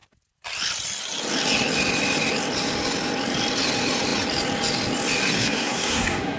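Angle grinder running against a steel frame's corner weld, grinding off the welding slag. It starts about half a second in and runs steadily until just before the end.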